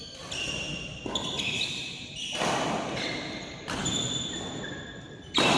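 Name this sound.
badminton racket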